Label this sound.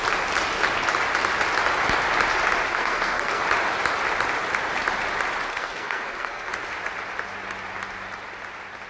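audience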